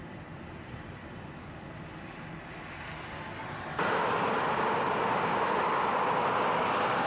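Steady road and tyre noise of a car driving on a freeway, heard from inside the car and slowly growing louder. About three and a half seconds in it gives way suddenly to a louder steady noise from road-work equipment at a striping site.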